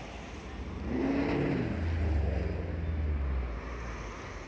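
Low-floor tram passing close by on street track: a whine that falls in pitch as it goes past, then a low rumble that fades after a couple of seconds.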